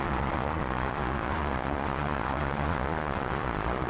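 Steady, gusting low rumble of wind buffeting the microphone, with no engine tone in it.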